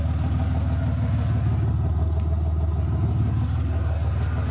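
Ford Bronco II's V6 engine running steadily at low revs, with no revving.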